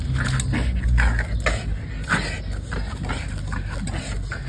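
American bulldog leaping and tugging at a knotted cloth toy hanging on a rope: paws scuffling on dirt, with irregular scraping and biting noises. A low rumble sounds in the first second and a half.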